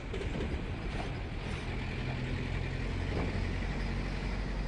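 Steady engine and road rumble of a moving bus, heard from inside.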